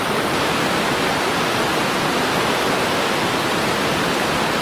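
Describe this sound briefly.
Ausable River rapids: water rushing steadily over a shallow, rocky riverbed.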